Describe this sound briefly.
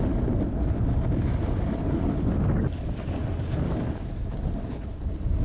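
Wind buffeting the microphone of a body-mounted action camera during a fast descent of a groomed ski run, with the scrape of the rider's edges over packed snow.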